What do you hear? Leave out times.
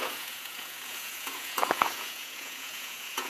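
Chopped onions, tomatoes, garlic and green chillies sizzling as they fry in a steel kadai, with a metal spatula scraping and knocking against the pan as they are stirred.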